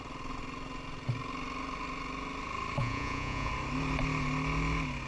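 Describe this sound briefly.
BMW G 310 GS's single-cylinder engine running steadily at low speed on a rough dirt track, with low rumble and scattered knocks from the bike over the bumps.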